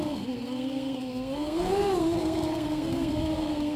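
250-size FPV racing quadcopter's brushless motors spinning 5045 bullnose propellers on a 3S battery, a steady buzzing whine heard from the camera on board. The pitch dips about half a second in and climbs back around two seconds in as the throttle changes.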